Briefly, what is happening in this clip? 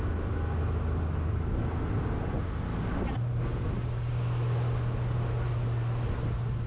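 Motorboat engine running steadily, with wind buffeting the microphone.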